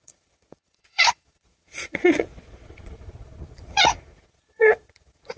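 Ginger tabby cat giving a string of about six short, clipped squeaky calls rather than a full drawn-out meow.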